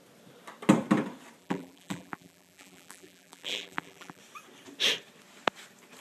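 An empty plastic milk jug being dragged and bumped up carpeted stairs by a ferret: irregular scuffs and hollow knocks, the sharpest knocks coming in the second half.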